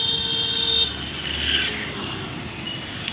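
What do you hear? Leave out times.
Street traffic: motorcycles and scooters running past, with a steady engine rumble.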